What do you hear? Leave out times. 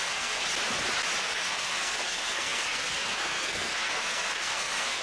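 Steady, loud hiss of static, even and featureless.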